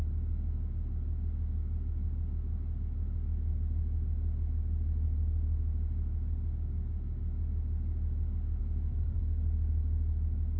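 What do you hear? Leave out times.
KiHa 40 diesel railcar's engine idling steadily while the car stands at the platform before departure, heard from inside the passenger cabin as a deep rumble with a faint steady hum above it.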